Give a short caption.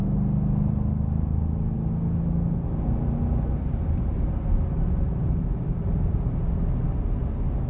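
Ford Mustang GT's 4.6-litre V8 running steadily while the car is driven, heard from inside the cabin as a low engine rumble with road noise.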